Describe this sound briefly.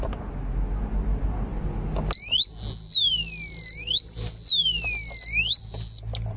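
Motorcycle alarm disc lock: three short high beeps in quick succession.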